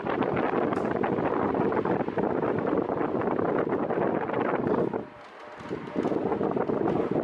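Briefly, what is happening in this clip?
Arno Silence Force 40 cm electric desk fan running: a steady rush of moving air.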